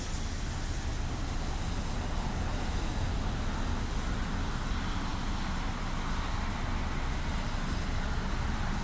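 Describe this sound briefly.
Steady road traffic noise.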